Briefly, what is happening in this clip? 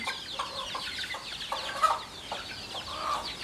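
A group of young chickens peeping nonstop, many short high calls sliding down in pitch, mixed with occasional lower clucks.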